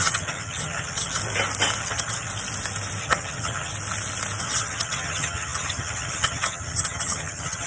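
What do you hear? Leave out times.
Pork pieces sizzling as they fry in oil in a stainless-steel wok, with a few light clicks of chopsticks against the pan as the pieces are turned. A steady low hum runs underneath.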